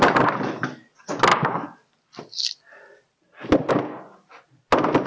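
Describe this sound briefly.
Freshly sawn pine boards knocking and thudding against each other and the sawmill deck as they are moved and stacked. There are about half a dozen separate wooden thunks at irregular intervals, with quiet gaps between them.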